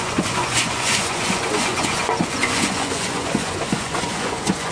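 Wooden paddles stirring and turning puffed rice in a large metal pot, with irregular scraping clicks and knocks of wood on metal over a steady hiss.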